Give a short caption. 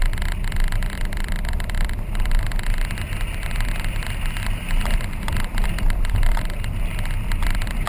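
Car driving along a dirt road: a steady low rumble of tyres and running gear on the loose surface.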